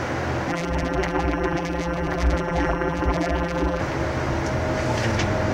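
Canal sightseeing boat under way, its motor running with a steady low hum and a faint high tone, heard from inside the cabin. A few faint clicks are scattered through it.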